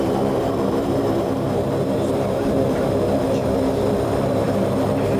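Saab 340's twin General Electric CT7 turboprop engines running at low ground power, heard inside the cockpit: a steady drone with a stack of propeller tones.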